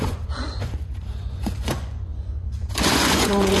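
Plastic bags of frozen food crinkling and rustling as they are handled and shifted in a chest freezer, with scattered light knocks, growing much louder about three seconds in. A steady low hum runs underneath.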